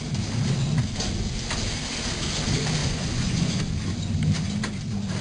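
Pouter pigeon cooing low and repeatedly as it turns in display with its crop puffed up, with scattered sharp clicks.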